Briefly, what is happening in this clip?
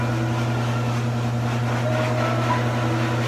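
Steady low machine hum, like a fan or air-handling unit running, unchanging in level throughout.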